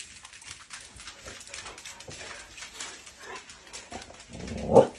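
Several husky-type dogs trotting in over a laminate floor, their claws clicking in a quick scatter. About five seconds in, one dog gives a short, loud cry.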